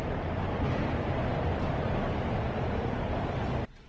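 Steady city street traffic noise, a low rumble with a hiss over it, with one short knock just under a second in; it cuts off abruptly just before the end.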